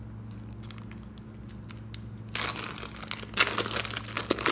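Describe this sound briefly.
Plastic handling sounds: a few sharp clicks and knocks.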